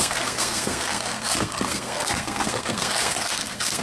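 Inflated latex 260 twisting balloons rubbing against each other and against the hands as they are bent and shaped, in a run of irregular short scrapes.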